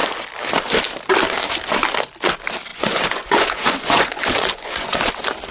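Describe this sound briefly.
Footsteps walking through loose garbage: a dense, irregular run of crunchy, crackling steps through trash, with the crunch and squish of the rubbish underfoot.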